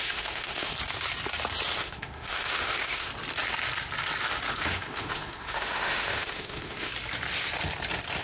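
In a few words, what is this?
packaging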